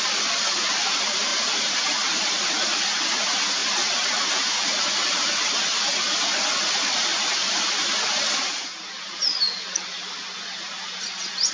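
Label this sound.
ambient noise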